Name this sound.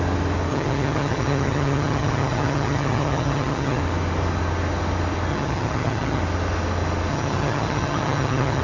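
tugboat engine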